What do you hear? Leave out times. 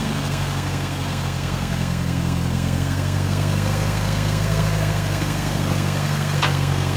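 Toyota Hilux pickup's engine running steadily at low revs as the truck crawls over rough ground.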